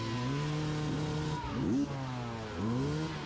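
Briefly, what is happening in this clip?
Several motorcycle engines revving, each sweeping up in pitch and dropping back again and again, with the engines overlapping.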